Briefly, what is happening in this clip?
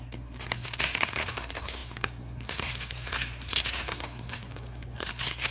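Crinkling of clear plastic bag strips holding diamond-painting drills as they are handled and turned over, in irregular rustles.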